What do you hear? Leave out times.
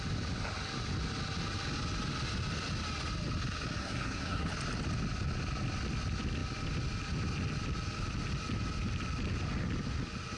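Motorcycle engine running steadily while riding a dirt track, with heavy wind noise on the microphone and a few brief knocks from bumps.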